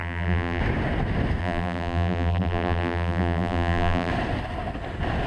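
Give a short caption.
Wind buffeting a GoPro Hero3's microphone while a snowboard slides down hard-packed snow.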